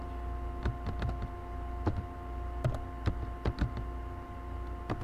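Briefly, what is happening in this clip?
Computer keyboard keys clicking at an irregular pace as a word is typed.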